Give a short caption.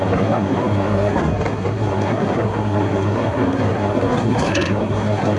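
Narrow-gauge mine railway locomotive running light along the track, with a steady low hum and a few sharp clicks from the wheels on the rails.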